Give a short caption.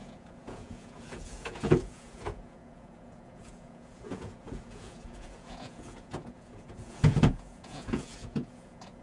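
Scattered knocks and light handling noises of objects being moved.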